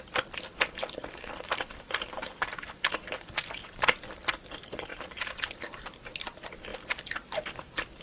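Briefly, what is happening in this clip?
Close-miked chewing of a spoonful of rice mixed with spicy seasoned cockles.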